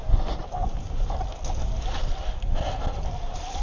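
Mountain bike rolling over a rough, muddy trail: tyres and frame knocking and rattling over bumps, with wind rumbling on the microphone and a thin wavering whine that rises in the last second.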